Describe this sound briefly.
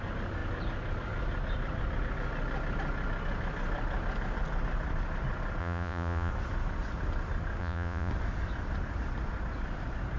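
Coach bus engine idling steadily, a continuous low hum.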